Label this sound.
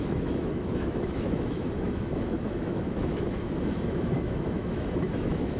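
train wheels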